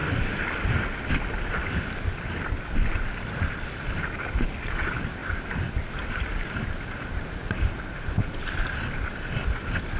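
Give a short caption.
Paddling a stand-up paddleboard: water washing and lapping against the board and paddle, with irregular small splashes and knocks from the paddle strokes over a steady hiss.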